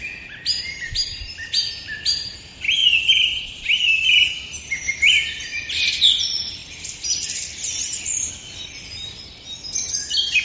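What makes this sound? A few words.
bird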